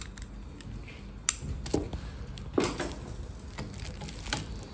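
Metal parts of a ceiling lamp's arms clicking and clattering as they are handled and fitted together, with a few sharp clicks, the loudest a little over a second in and around two and a half seconds in.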